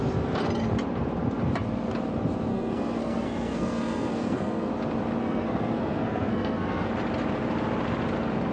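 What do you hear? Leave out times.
Kubota U35-4 mini excavator's diesel engine and hydraulic-driven brush cutter head running while mowing tall grass and reeds: a loud, steady machine drone with a constant whine.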